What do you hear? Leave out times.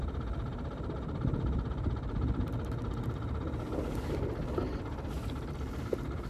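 A small electric motor running steadily: a constant whine over a low rumble, with no change in speed.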